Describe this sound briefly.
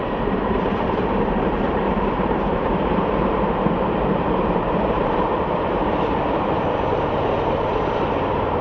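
Steam-hauled passenger train passing: the Thompson B1 steam locomotive working with its coaches rolling, and the Class 47 diesel locomotive at the rear assisting. A steady rumbling that grows gradually louder as the train draws near.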